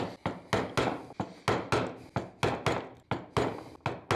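Wood chisel struck with a mallet in quick, regular blows, about three a second, chopping waste wood out of a pine board.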